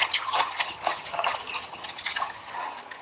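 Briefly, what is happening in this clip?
Close-miked crunching and chewing of crispy fried chicken coated in sticky chili sauce, with dense crackly bites and wet mouth sounds throughout.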